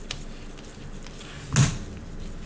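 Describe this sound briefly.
2020 Mosaic football cards being flipped through in gloved hands: faint ticks of card edges.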